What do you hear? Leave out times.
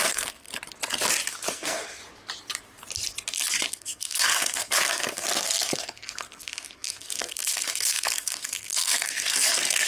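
Foil trading-card pack wrappers crinkling and tearing open, with loose cards being handled, in irregular bursts with short pauses.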